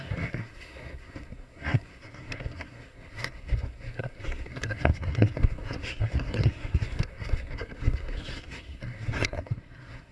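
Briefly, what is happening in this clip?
Handling noise on a small camera: one sharp knock.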